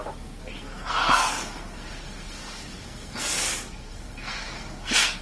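A woman's soft breaths, three short ones, the loudest about a second in.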